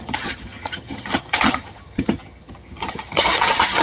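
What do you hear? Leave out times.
A cardboard trading-card hobby box being opened and its wrapped card packs handled, with irregular bursts of tearing and crinkling and small clicks.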